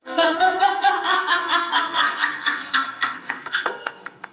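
A woman laughing hard in a quick run of high-pitched 'ha' pulses, about four a second, trailing off near the end.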